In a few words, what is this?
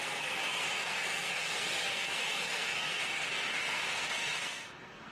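business jet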